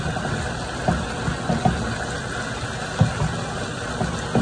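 Diced chicken breast sizzling in oil in a skillet, a steady hiss, with a few light knocks of a wooden spoon against the pan as it is stirred.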